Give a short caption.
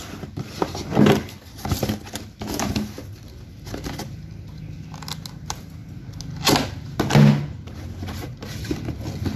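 A cardboard product box being opened by hand: flaps and lid handled, with a few sharp knocks and taps.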